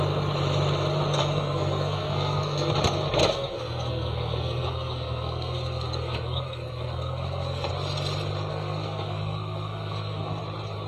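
John Deere 5055E tractor's three-cylinder diesel engine running steadily under load while pulling a disc plough through dry soil, growing fainter as the tractor moves away. A few sharp knocks a little over two and a half seconds in.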